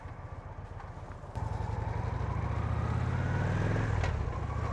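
Motorcycle engine ticking over, then getting louder about one and a half seconds in as the bike pulls away and accelerates, its pitch climbing; about four seconds in the pitch drops at a gear change and starts climbing again.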